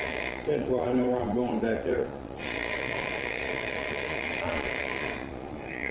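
Two-way talk over a CB radio: a man's voice into the handset, then a thin, hissy radio transmission for about three seconds that is hard to make out, with a sharp click near the end.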